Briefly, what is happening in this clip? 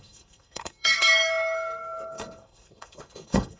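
Scattered knocks and thuds.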